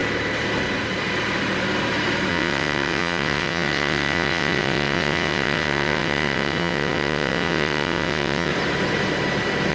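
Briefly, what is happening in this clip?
Tractor diesel engine running steadily.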